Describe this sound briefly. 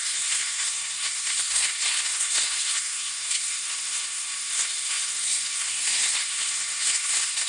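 Dockside sound sped up forty-fold with the time-lapse: a high, buzzing chatter full of quick chirps and frequent clicks over a steady thin tone, with nothing low left in it.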